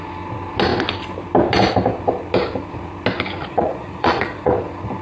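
Metal spoon stirring roasted peanuts into thick caramel in a ceramic bowl: a string of irregular faint clicks and taps as the spoon knocks the bowl and the nuts.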